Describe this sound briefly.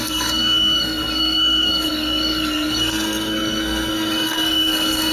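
Radio-controlled scale model Hitachi excavator running as its bucket digs into sand: a steady motor whine made of several high tones, shifting a little in pitch now and then, with a few faint clicks.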